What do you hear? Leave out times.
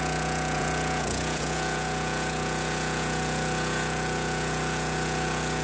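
Small gas engine of a County Line hydraulic log splitter running steadily, with a few sharp cracks of red oak and maple logs splitting apart on the wedge.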